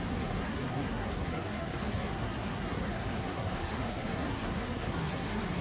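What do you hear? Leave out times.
John Deere S780 combine's diesel engine and machinery running steadily at an even pitch, a low drone under a broad hiss.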